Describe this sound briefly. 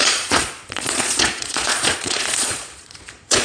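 Hands squeezing, stretching and folding a large mass of clear-base glitter slime.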